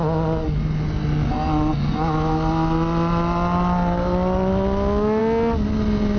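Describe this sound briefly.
Sport bike engine running hard on a twisty road, its pitch rising under acceleration and falling off into the corners, over and over.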